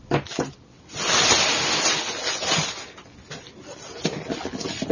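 Parcel packaging being handled and opened: a few light clicks, then a hissing rip or rustle of about two seconds starting about a second in, followed by scattered crinkles and taps.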